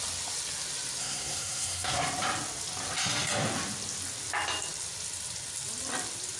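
Potato chunks sizzling in hot oil and tomato-onion masala in a metal pot, with a steady frying hiss. A wooden spoon scrapes and knocks through them in several strokes, the loudest about three seconds in.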